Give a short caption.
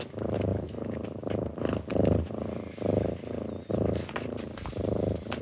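Kitten purring close up, swelling and fading with each breath in a steady rhythm.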